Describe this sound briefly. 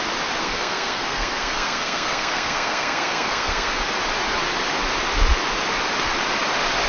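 Rainforest waterfall rushing as a steady hiss of falling water, slowly growing louder.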